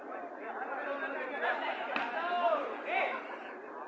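Many voices chattering at once among the spectators, with one voice calling out louder a little past halfway.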